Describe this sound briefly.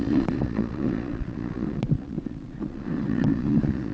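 Wind buffeting the microphone and the low scraping rush of a rider sliding over chopped-up snow, broken by several sharp knocks from bumps and jolts.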